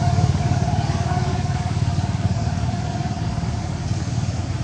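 An engine running steadily nearby, a low pulsing rumble with a faint steady whine above it that fades out a couple of seconds in.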